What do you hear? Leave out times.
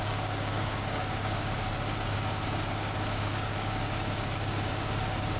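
1996 Honda Civic's VTEC four-cylinder engine idling steadily, run to bleed air pockets out of the cooling system after a coolant change.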